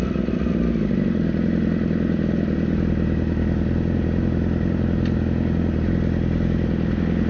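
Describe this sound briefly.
Race motorcycle's engine, heard up close from a camera mounted on the bike, running at low revs as it rolls slowly.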